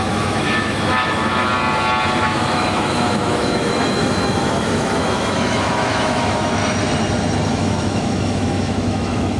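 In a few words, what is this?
jet engine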